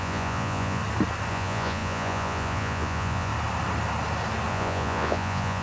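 Steady background noise: a low hum under an even hiss, with two faint clicks, about a second in and near the end.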